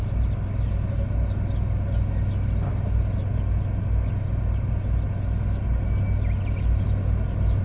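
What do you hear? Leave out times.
Boat engine running steadily with a low, even hum. Faint bird chirps sound above it.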